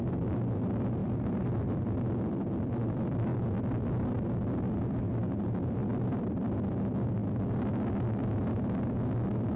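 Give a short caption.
Steady, loud rush of wind and rolling noise on the microphone of a camera riding on a mountain bike along a paved road, with a steady low drone underneath.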